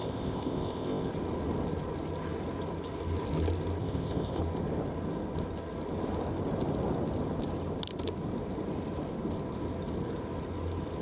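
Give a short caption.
Steady wind and tyre noise from a road bike riding at about 30 to 40 km/h, heard on a handlebar-mounted action camera's microphone.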